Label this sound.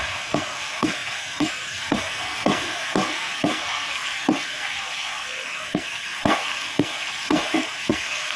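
cleaver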